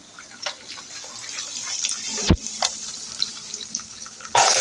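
Eggs frying in hot oil in a pan, with faint scattered crackles and ticks. There is a single sharp knock about halfway through, and near the end the sizzling suddenly turns loud.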